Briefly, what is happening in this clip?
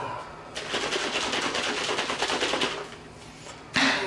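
A smoothie being mixed by shaking it hard in a shaker bottle.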